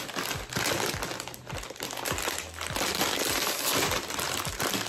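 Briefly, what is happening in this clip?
Plastic snack bag of lime Flamin' Hot Cheetos crinkling as it is handled and pulled open.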